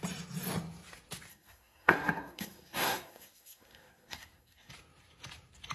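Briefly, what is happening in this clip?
Farrier's rasp filing a horse's hoof in rapid rasping strokes.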